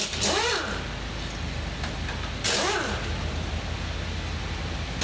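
Compressed-air blow gun fired in about four short hissing bursts, two of them with a whistle that rises and falls in pitch, over a steady hum.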